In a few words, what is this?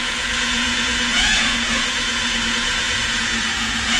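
electric drill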